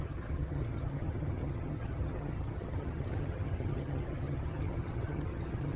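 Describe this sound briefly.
A large swirling flock of small birds, taken for chimney swifts, giving high, rapid twittering chips in repeated bursts over a low rumble.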